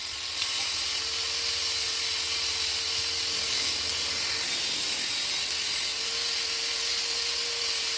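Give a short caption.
Hand hammer striking a red-hot machete blade on a steel anvil.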